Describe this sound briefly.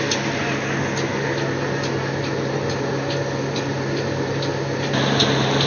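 Old black stationary diesel engine running, driving a wheat grinding mill through flat belts: a steady low hum with the noise of the belt-driven machinery, growing louder in steps.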